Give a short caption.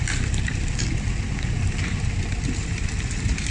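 Footsteps crunching through dry branches and logging slash, with twigs snapping at irregular intervals over a steady low rumble.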